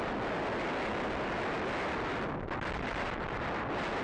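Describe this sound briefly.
Strong wind buffeting the microphone: a loud, steady rushing noise with no break.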